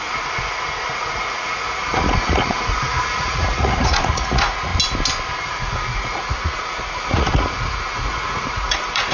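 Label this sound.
glass tubing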